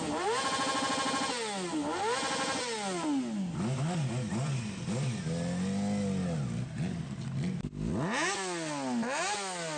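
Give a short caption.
Kawasaki ZX-6R sport bike's inline-four engine revved repeatedly while standing still, each rev rising sharply and falling back to idle.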